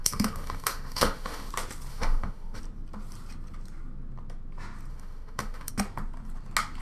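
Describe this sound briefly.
Cardboard trading-card boxes being handled and torn open, with rustling of packaging and clicks of cards and cases. The sounds come in clusters.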